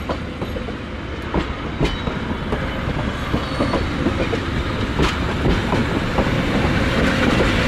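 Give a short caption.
The Nebraska Zephyr's diesel locomotive sounds its air horn, a chord blown in a few blasts.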